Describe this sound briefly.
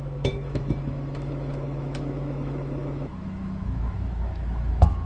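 Cast-iron lid set down onto a cast-iron pot.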